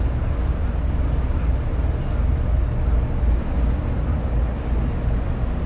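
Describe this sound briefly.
High-speed ferry passing close by on a canal: a steady low rumble with wind buffeting the microphone.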